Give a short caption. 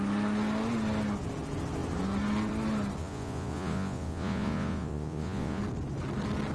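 A helicopter runs steadily throughout. Over it, a desert race truck's engine revs up and down in repeated short swells as it drives over the rough track.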